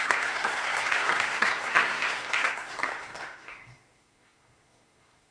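Audience applauding with many hands clapping at once; the clapping thins out and dies away about three and a half seconds in, leaving quiet room tone.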